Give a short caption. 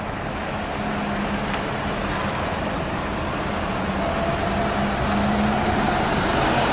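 City buses running and moving off, with street traffic behind.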